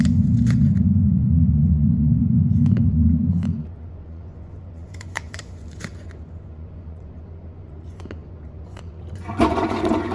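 Close-up chewing of crunchy food, heard as scattered sharp crunches over a deep, steady rumble that drops in level about three and a half seconds in. Near the end comes a louder, longer crunching burst as an apple is bitten.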